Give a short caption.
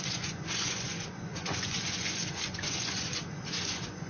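Aluminium foil crinkling in irregular bursts as hands press and crimp it around the rim of a plate.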